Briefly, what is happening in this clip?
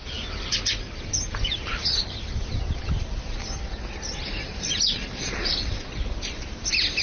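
Birds chirping, with short scattered calls throughout, over a faint low steady rumble.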